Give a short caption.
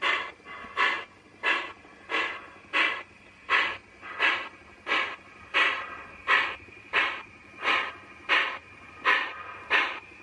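Sound-module steam of a model New York Central Dreyfuss Hudson steam locomotive: a steady steam hiss.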